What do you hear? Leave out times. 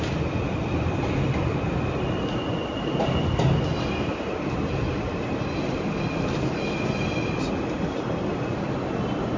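R160 subway car running through a tunnel, heard from inside.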